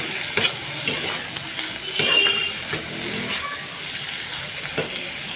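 A metal spatula stirring and tossing fish-belly pieces, capsicum and onion frying in oil in a black kadai, with a steady sizzle and sharp clacks of the spatula against the pan every second or so.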